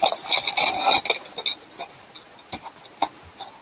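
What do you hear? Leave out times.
Foil wrapper of an Upper Deck hockey card pack crinkling as the cards are pulled out.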